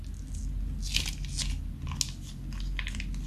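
Slime being squeezed out of a plastic piping bag by hand: irregular crackling and popping from the wrung bag and the slime, thickest in the middle, over a faint low hum.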